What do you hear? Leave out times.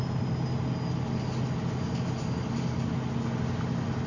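MAN NG313 articulated city bus's horizontal D2866 six-cylinder turbo diesel idling at a stop, a steady low rumble.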